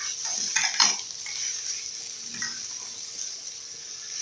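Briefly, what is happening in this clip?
Metal spatula stirring and scraping chopped chicken and chili around a metal pan, in irregular scrapes and clinks over a steady hiss of frying.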